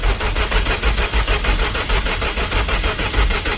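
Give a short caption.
MG TF's four-cylinder engine being cranked by its starter motor, turning over in a fast, even beat without firing.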